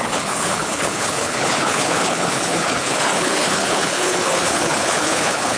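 Cars of a steel fairground roller coaster running along the track: a steady noise of wheels on steel rails.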